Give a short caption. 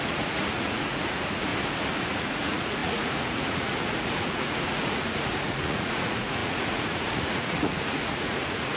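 The Rhine Falls, a large waterfall, with a great volume of water plunging and churning below in a steady, even rush.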